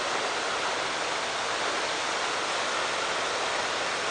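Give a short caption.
Fountain water from a tall central jet and a ring of small jets splashing into its basin.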